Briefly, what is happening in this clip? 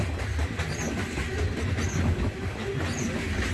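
Loaded coal hopper cars of a freight train rolling past close by: a steady, heavy rumble of steel wheels on rail with a regular clicking as the wheels pass over rail joints.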